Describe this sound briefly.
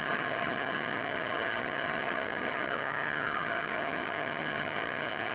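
Steady outdoor background din with a faint murmur of distant voices.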